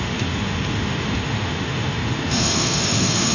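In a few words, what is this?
insects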